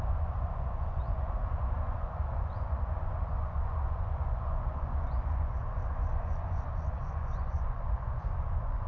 dystopic drone of rushing cars, from the nearby Autobahn A4, heard in a so called forest laboratory, which rather intensifies the uncomfortable feelings of the recordist...
"The Cologne Forest Laboratory is a joint project of Toyota, RheinEnergie and the City of Cologne. Here new woods and forest images are to be researched, which bring us knowledge about how the forest of the future looks like and how this is to be managed. The research facility is experimenting in four thematic areas: the convertible forest, the energy forest, the climate forest and the wilderness forest."
(Sony PCM D50, Primo Em172)
Regierungsbezirk Köln, Nordrhein-Westfalen, Deutschland, 29 July, ~20:00